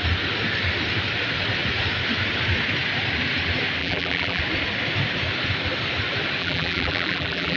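Small waterfall cascading down rocks, a steady, even rush of water.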